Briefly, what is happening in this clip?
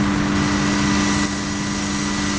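Bluebird railcar 257 'Kestrel' running with a steady engine note as it pulls slowly away.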